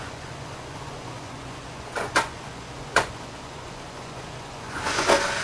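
Marking out on plywood with a square and pencil: two sharp clicks as the tool is set down, about two and three seconds in, then a short scraping swish of it sliding across the board about four and a half seconds in, over a steady low hum.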